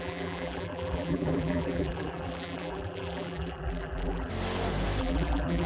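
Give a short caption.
Wind and handling noise with scattered clicks.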